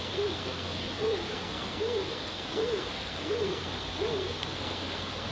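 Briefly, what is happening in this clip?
A bird's call.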